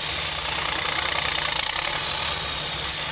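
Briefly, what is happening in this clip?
Heavy off-road trial truck's diesel engine running steadily as the truck crawls over a rough dirt section.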